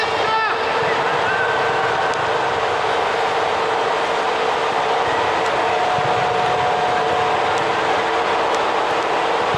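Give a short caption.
Ambience of a youth football match in a large indoor hall: a steady hum and hiss.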